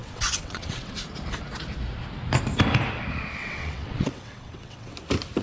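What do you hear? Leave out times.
Several sharp knocks and clatters of parts being handled.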